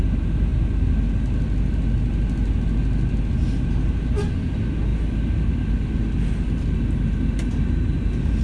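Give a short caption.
Volvo B5LH hybrid double-decker bus on the move, heard inside the cabin: a steady low rumble of drivetrain and road noise with a faint steady high tone through it.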